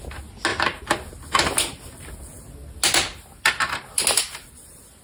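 Ratcheting wrench clicking in short strokes on a V8's connecting-rod bolts as they are tightened: sharp metallic clicks, singly and in quick clusters of a few.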